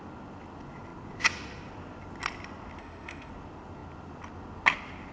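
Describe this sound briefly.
Small plastic key chain tape measure housing being handled and opened: a few sharp separate plastic clicks.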